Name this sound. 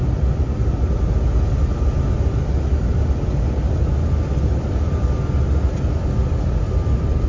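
airplane cabin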